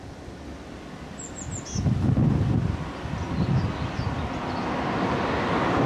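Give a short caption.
Road traffic passing and a German class 50 steam locomotive drawing near.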